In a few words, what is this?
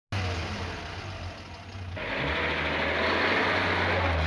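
truck engine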